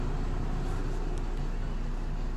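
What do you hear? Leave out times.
MAN Lion's City LE Ü city bus with its D0836 EEV six-cylinder diesel and ZF Ecolife automatic, heard from the passenger area ahead of the rear axle, running steadily with an even drone and no clear changes in pitch.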